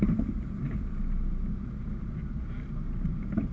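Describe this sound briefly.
Sport-fishing boat at sea: a steady low rumble of the boat and water against the hull, with scattered knocks and some wind on the microphone.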